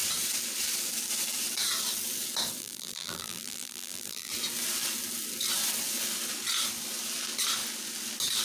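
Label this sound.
wok stir-frying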